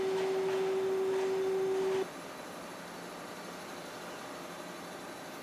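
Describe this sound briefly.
Hwacheon T-REX 210 CNC lathe hard-turning a hardened (HRC62) steel shaft: a steady whine over the machine's running noise.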